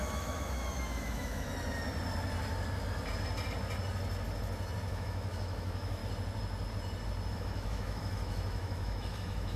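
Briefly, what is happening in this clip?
Freight train rolling through a grade crossing: a steady, loud low rumble of wheels on rail as empty centerbeam flatcars pass.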